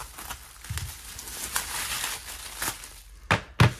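Plastic bubble wrap crinkling as a phone is unwrapped from it by hand, followed by two sharp knocks near the end as the phone is set down on a wooden desk.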